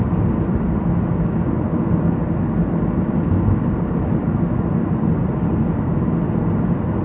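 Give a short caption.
Steady road and tyre noise inside a Toyota Prius V cabin cruising at about 42 mph.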